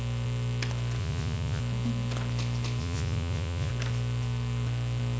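Steady electrical mains hum on the audio feed, with a few faint clicks.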